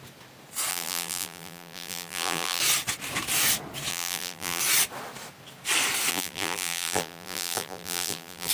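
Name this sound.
paper mop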